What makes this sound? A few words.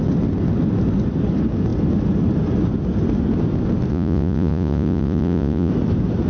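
airliner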